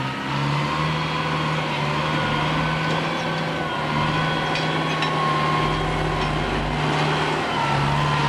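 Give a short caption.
Ten-wheel dump truck's diesel engine running steadily under load with a low drone and a wavering whine, its tipper bed raised for dumping.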